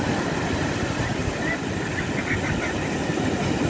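Sea surf breaking and washing up a sandy beach in a steady rush.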